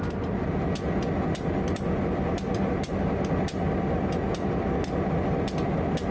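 Diesel locomotive idling with a steady low hum, while its fuel tank is being filled from a hose nozzle. Sharp clicks come a few times a second at uneven spacing through the hum.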